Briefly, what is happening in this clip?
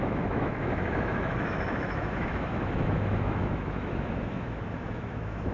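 Street traffic noise heard while riding.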